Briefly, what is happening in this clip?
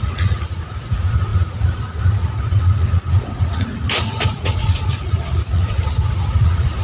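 Wire-mesh trap being handled, giving a few scattered sharp clicks and rattles of the metal mesh.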